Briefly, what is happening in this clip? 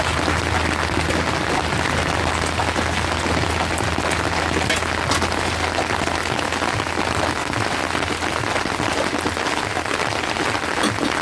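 Steady rain falling and pattering on rock and puddles, with drops dripping from a cave overhang and a few sharp ticks.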